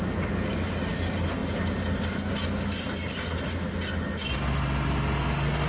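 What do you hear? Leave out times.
Steel crawler tracks of heavy excavators and a dozer squealing with a steady high tone as they travel, over the rumble of diesel engines.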